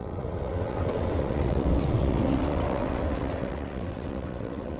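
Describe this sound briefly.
Wind gusting across the microphone.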